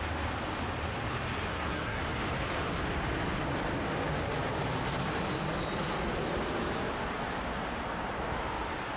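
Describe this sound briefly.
Airbus A320 jet engines during a landing in rain, a loud steady rush with wind on the microphone.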